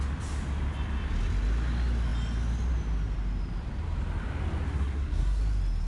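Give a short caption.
Busy city road traffic: buses and cars running past in a steady low rumble, with a few short car-horn toots.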